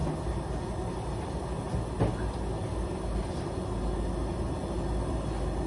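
Steady low rumbling background noise, with a sharp knock about two seconds in and a lighter click near the start.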